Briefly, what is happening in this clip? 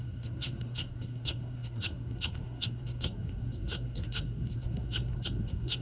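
A squirrel gnawing.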